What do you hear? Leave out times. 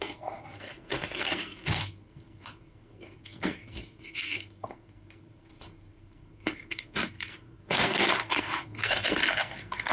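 Hands tearing open a shipping parcel: tape and packaging ripped and crinkled in short bursts.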